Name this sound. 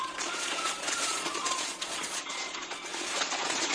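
parchment paper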